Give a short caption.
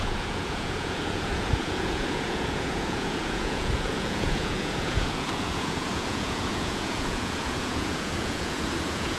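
Steady rushing of a rocky river's rapids, mixed with wind buffeting the microphone.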